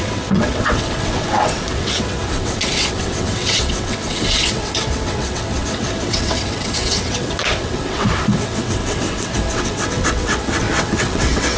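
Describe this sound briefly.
Colored pencils scratching and rubbing on paper in short shading strokes, faint.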